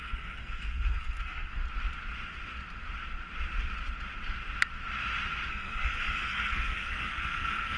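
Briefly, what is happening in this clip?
Mountain bike coasting fast down a rough dirt track.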